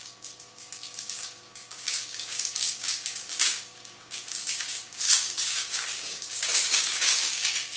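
Plastic wrapping on a new deck of game cards crinkling and crackling irregularly as it is picked open by hand.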